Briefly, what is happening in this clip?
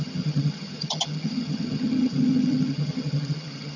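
Computer mouse clicking.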